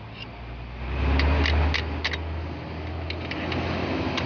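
Several sharp metallic clicks from the shift lever and selector mechanism of an open manual gearbox being worked by hand. A low rumble swells about a second in and eases off after about two seconds.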